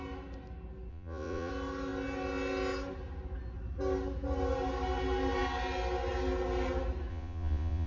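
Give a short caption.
Locomotive horn sounding four blasts.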